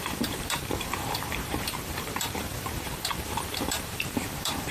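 Shrimp shumai crackling faintly on a hot electric griddle plate: sparse, irregular sharp pops and ticks, one or two a second, some louder than others.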